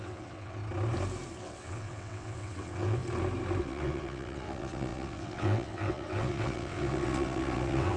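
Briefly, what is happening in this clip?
JCB backhoe loader's diesel engine running as the machine drives and works its front loader, the engine note rising and falling with load.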